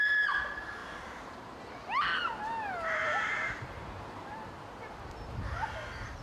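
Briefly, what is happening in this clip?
A woman screaming and crying out repeatedly, in short harsh cries and gliding wails.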